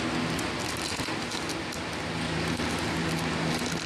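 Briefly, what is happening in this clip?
Shih Tzu chewing and mouthing a plastic biscuit wrapper.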